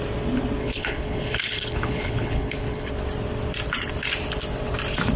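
Light clicks and short scratchy taps of an LED strip and soldering iron being handled while the iron is put to the strip's solder pads. The taps come singly and in small clusters, the loudest about one and a half seconds in and a run around four seconds in.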